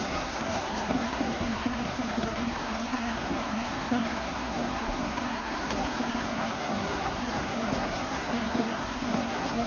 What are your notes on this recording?
Heavy rainfall all over the day in Pirovac, raindrops dripping on the roof and against the windows